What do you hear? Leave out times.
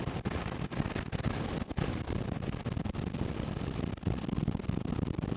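Rushing floodwater with wind buffeting the microphone, a loud, steady rush heaviest in the low end.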